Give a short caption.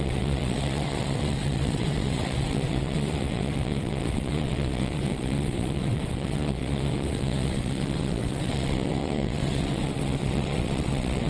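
Wind rushing over the microphone above the steady drone of a 1978 Yamaha XS400's air-cooled parallel-twin engine at cruising speed.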